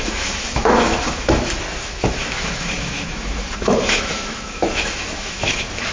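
Footsteps on stone stairs: about nine irregular steps, roughly one a second, some coming closer together.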